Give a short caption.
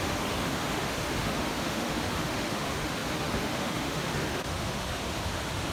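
Fast mountain river rushing over boulders in white-water rapids: a steady, full rushing of water.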